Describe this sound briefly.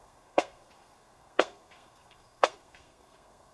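Marching band percussion clicking time, like drumsticks struck on rims or together.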